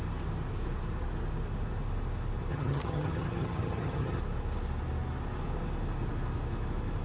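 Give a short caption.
Interior of a city transit bus under way: steady engine and road rumble.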